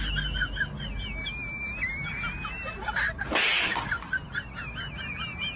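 Birds singing, with warbling phrases and short chirps throughout, and one short, loud burst of noise about three and a half seconds in.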